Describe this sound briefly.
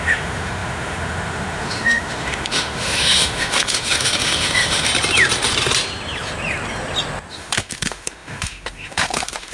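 Birds chirping.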